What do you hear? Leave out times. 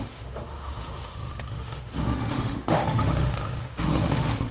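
Male lion roaring.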